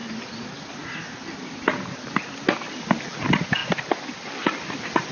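Tennis rally: sharp pops of rackets striking the ball and the ball bouncing on the court, starting about one and a half seconds in and coming roughly every half second, the loudest about two and a half seconds in.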